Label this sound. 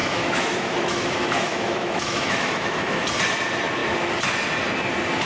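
forging hammer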